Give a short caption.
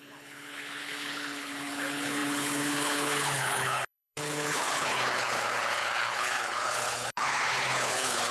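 BMW E46 rally car's engine at high revs on a tarmac sprint stage, in several short clips joined by abrupt cuts. Each clip grows louder as the car approaches.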